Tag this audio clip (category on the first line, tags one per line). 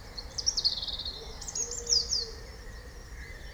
Soundscapes > Nature
field-recording
meadow
phenological-recording
soundscape
raspberry-pi
alice-holt-forest
natural-soundscape
nature